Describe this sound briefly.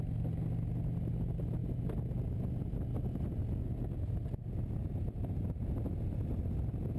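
Indian motorcycle's V-twin engine running steadily under way.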